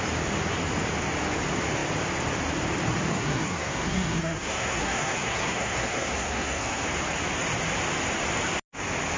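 Heavy rain pouring steadily, a dense even hiss, with a low rumble of trucks moving on the wet road underneath. The sound cuts out for a split second about eight and a half seconds in.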